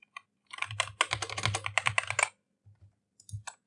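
Typing on a computer keyboard: a quick run of keystrokes for about two seconds, then a few scattered keystrokes near the end.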